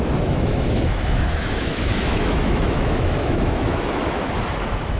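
Waves washing onto a lake beach, with wind rumbling on the microphone.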